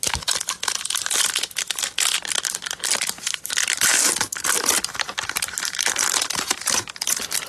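Foil wrapper of a 1991-92 Upper Deck basketball card pack crinkling as it is handled and torn open, with a louder rip about three and a half seconds in.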